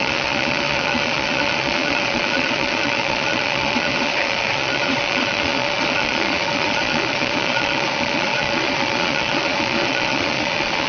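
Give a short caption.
3D printer running a fast print job at 180 mm/s, with two part-cooling fans at full speed giving a steady whir and tone over the whirring of the stepper motors as the print head moves.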